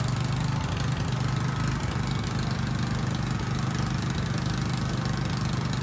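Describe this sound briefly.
Engine running at a steady speed: a constant low drone with an even hiss over it, unchanging throughout.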